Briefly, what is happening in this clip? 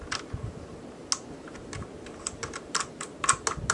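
Scattered small plastic clicks and taps from a football visor's quick-release clip being lined up and tightened on a helmet face mask.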